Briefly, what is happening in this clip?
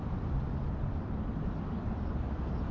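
City street traffic.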